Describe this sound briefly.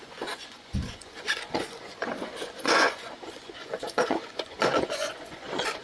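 Irregular light clicks, knocks and scrapes, as of things being handled.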